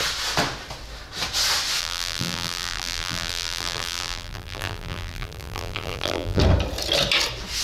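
Head gasket being slid down over the cylinder-head studs onto a John Deere B's two-cylinder engine block, rubbing and scraping with light clicks, and a dull thump about six and a half seconds in.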